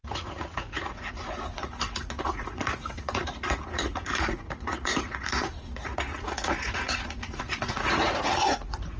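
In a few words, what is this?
packaging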